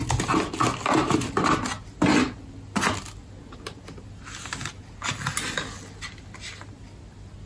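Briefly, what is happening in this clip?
Cardboard dessert packs being handled, with faint rustling and scraping of the card sleeves and a few light knocks as they are moved about and set down.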